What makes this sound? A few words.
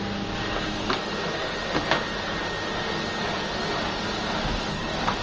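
vacuum cleaner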